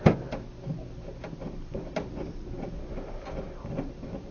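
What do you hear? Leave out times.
Screw being driven by hand into a video card's metal mounting bracket in a PC case.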